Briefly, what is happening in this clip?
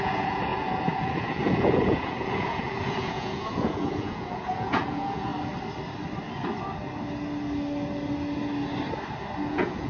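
Kobelco SK210LC-10 long-reach excavator working: its diesel engine running under load with a steady whine, and sharp knocks here and there as the bucket digs and moves soil.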